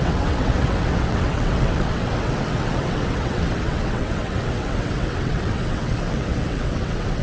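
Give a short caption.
Creek water spilling over a low weir onto rocks.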